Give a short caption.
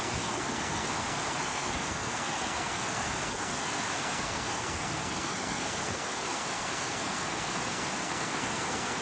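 Water gushing at high pressure from a sheared fire hydrant, a steady rushing hiss.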